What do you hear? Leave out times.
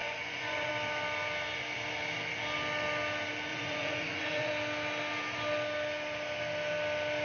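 CNC router spindle whining steadily as its small bit carves a relief pattern into a wooden panel, with the hiss of the cut running under the whine.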